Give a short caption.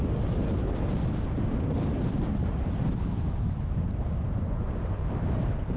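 Wind buffeting a bike-mounted camera's microphone while riding in traffic, a steady rumble throughout.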